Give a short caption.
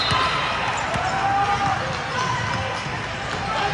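Basketball game sounds in a large echoing gym: a basketball bouncing on the hardwood court, sneakers squeaking, and indistinct shouts and chatter from players and spectators.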